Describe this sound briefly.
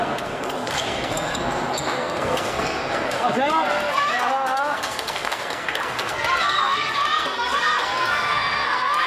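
Badminton hall sounds: sharp clicks of rackets hitting shuttlecocks across several courts, with quick squeaks of shoes on the wooden court floor, over a background of voices.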